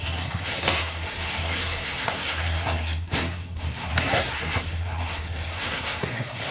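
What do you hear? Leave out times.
A cardboard shoebox being handled, with a few light knocks as its lid comes off.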